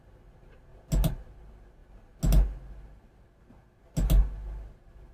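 Computer mouse button clicking four times, about one every second and a half, each click a quick press-and-release tick.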